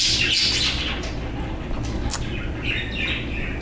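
A small bird chirping faintly, in short high-pitched bursts that are loudest near the start, with a couple of light clicks.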